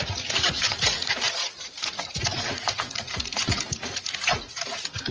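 Wrapped baseball card packs crinkling and rustling as they are handled and pulled out of a cardboard box, a continuous run of irregular crackles and light taps.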